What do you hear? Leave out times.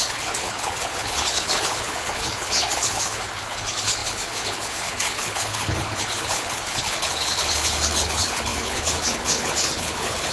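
Small songbirds chirping and twittering faintly, in many short high notes.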